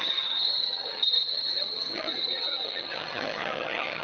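Referee's whistle blown in one long, steady high blast that starts the wrestlers from the referee's position, over gym crowd chatter and shouting.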